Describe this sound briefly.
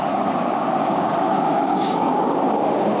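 Motor vehicle traffic.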